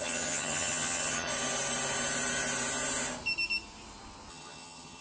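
Sanitary napkin vending machine's dispensing motor running for about three seconds as it pushes out a napkin, then three short beeps from the machine.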